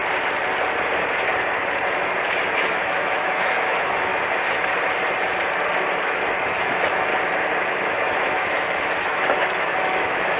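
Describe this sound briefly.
Steady drone of a fishing boat's engine running, mixed with wind and sea noise, with faint steady hum tones.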